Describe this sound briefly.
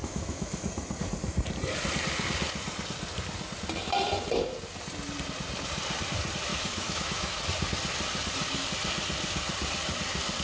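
Potato and cauliflower curry sizzling in a kadai under a glass lid.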